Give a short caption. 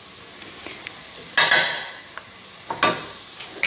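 Small ceramic spice dishes knocking and clinking against a stainless steel saucepan and the counter as ground spices are tipped into the pan.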